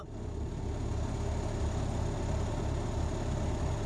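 Armoured military vehicle's engine running with a steady, pulsing low throb, heard from inside the cab.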